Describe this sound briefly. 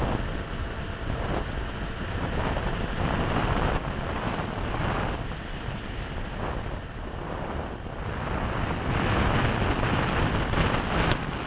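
Wind rushing over the onboard camera's microphone of a HawkSky FPV radio-controlled plane in flight, with the steady drone of its electric motor and propeller underneath.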